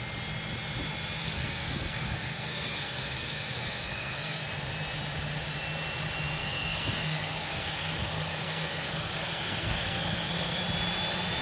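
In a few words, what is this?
jet engine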